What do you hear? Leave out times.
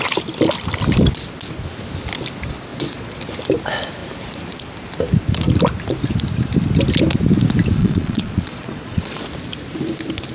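Water being poured and sloshed in camp cookware, with scattered clicks and knocks of pots and utensils being handled.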